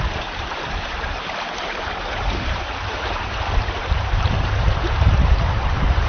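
Shallow stream riffle running steadily over stones. A low wind rumble on the microphone grows stronger from about two and a half seconds in.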